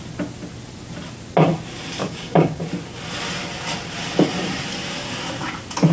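Cutting board scraping through crushed coral gravel inside a glass aquarium, with a soft gritty hiss of shifting gravel. A few knocks of the board against the tank, two sharp ones about one and a half and two and a half seconds in.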